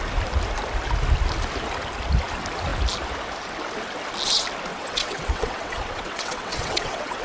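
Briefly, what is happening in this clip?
Limestone spring creek water flowing and lapping around a wading angler, a steady rush with uneven low rumbling that comes and goes.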